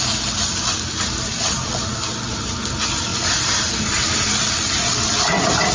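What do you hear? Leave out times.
Tomato paste, carrots and onions sizzling quietly in a frying pan as the paste browns, with a spatula pressing and scraping through it now and then.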